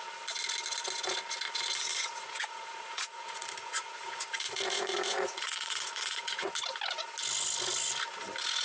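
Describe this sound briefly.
Sandpaper on a wooden sanding stick rubbed by hand over plywood, in quick irregular back-and-forth strokes.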